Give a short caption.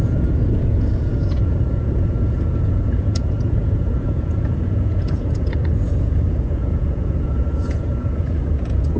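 Car cabin noise while driving slowly.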